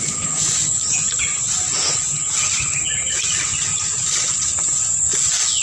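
Steady high-pitched drone of insects, crickets or cicadas, with occasional short bird chirps and one brief click about three and a half seconds in.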